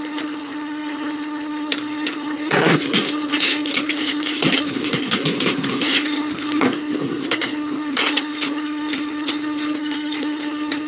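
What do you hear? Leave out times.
Scattered sharp clicks and knocks of an electric motor's metal housing and a hand brush handled in a stainless steel tray of cleaning liquid, over a steady low hum.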